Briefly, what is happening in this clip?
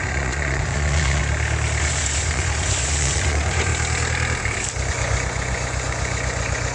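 Elpol K1 mini tractor's swapped-in VW Polo 1.4 diesel engine running as the tractor drives, towing a trailer.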